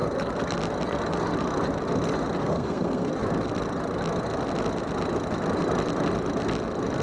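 Bicycle riding on a city street, heard from a bike-mounted camera: steady tyre and road noise with scattered rattles and clicks from the bike and the camera mount.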